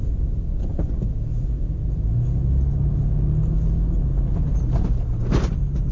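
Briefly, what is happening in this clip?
Toyota FJ Cruiser's 4.0-litre V6 and its tyres driving over a snowy dirt road, a steady low rumble heard from inside the cab.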